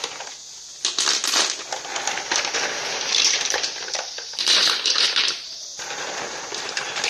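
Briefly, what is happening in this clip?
Pebbles being washed by hand in a plastic basin of muddy water: water sloshing and splashing, with stones clacking against each other in quick irregular clicks.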